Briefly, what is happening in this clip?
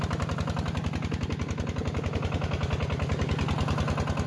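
Single-cylinder diesel engine of a two-wheel walking tractor running under load with a rapid, steady chugging.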